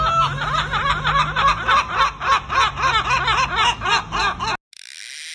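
Two gulls giving their laughing long call: a drawn-out rising first note, then a rapid run of short 'ha-ha-ha' notes, about six a second, over a steady low hum. The calls cut off suddenly near the end, followed by a brief hiss.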